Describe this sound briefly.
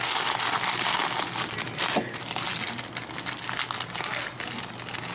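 Clear plastic packaging bag crinkling as it is handled and opened by hand.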